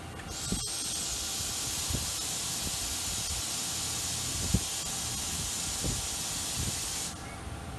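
A 1996 Fadal VMC 8030 vertical machining center giving a loud, steady hiss that starts abruptly about half a second in, with a brief high whistle at the start, and cuts off suddenly about seven seconds in.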